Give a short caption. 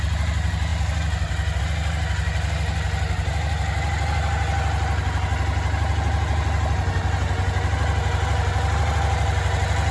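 Suzuki DL1000 V-Strom's 90-degree V-twin engine idling steadily, a constant low-pitched running sound.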